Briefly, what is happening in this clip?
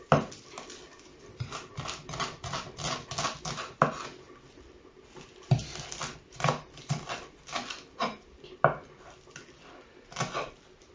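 Kitchen knife chopping fresh parsley on a wooden cutting board.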